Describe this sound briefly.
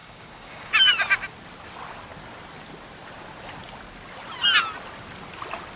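Large gulls calling.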